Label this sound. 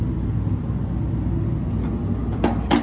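cordless driver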